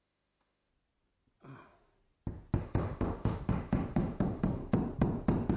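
Claw hammer tapping a plastic wall anchor into a wall, about fourteen quick, even blows at about four a second that start a little over two seconds in.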